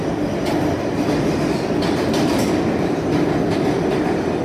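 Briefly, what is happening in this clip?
R160 subway car running through a tunnel, heard from inside the car: a steady rumble of wheels on rail with a few faint clicks, slowly growing louder.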